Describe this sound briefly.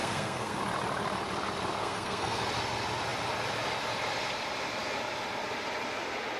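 Diesel-hauled passenger train passing and running away into the distance, with an English Electric Class 37 leading and a Class 47 on the rear.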